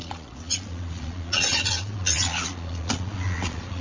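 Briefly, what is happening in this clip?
A metal spoon stirring and scraping through a thick beetroot and lentil kootu in a pressure cooker pan, in short irregular strokes over a steady low hum.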